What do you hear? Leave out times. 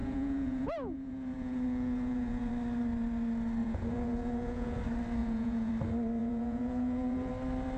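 Yamaha R6's inline-four engine breathing through a Two Brothers aftermarket exhaust, running at steady high revs while riding. The engine note rises and falls gradually.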